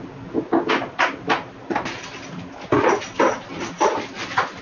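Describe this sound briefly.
A series of light, irregular taps and clicks from small parts being handled on a wooden workbench. Plywood rings are set down.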